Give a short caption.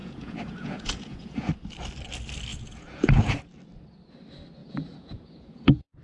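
Handling noise: clothing rubbing over the camera's microphone.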